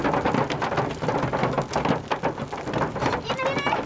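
Hailstones falling hard, a loud, steady patter of many small impacts.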